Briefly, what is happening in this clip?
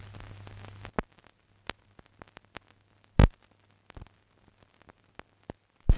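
Crackle and pops of an old film soundtrack carrying no programme sound.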